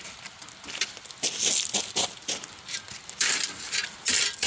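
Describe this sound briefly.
Gravel ballast sliding off a steel shovel.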